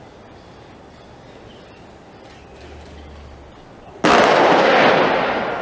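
A rifle volley of a three-rifle salute: the rifles fire together as one sharp, loud crack about four seconds in, which echoes and dies away over about two seconds.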